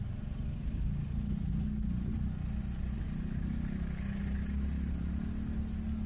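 Steady low engine drone over a rumble, its pitch holding with slight wavering and growing a little stronger about a second in.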